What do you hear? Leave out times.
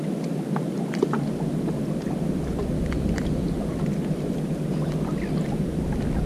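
Steady outdoor noise of wind and water at the harbour's edge, with scattered faint light clicks.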